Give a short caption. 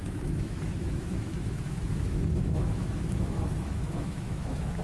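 Steady rain on a surface with rolling thunder.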